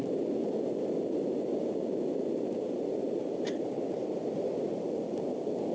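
Steady low hiss of background noise from an open microphone on a video call, with one faint click about three and a half seconds in.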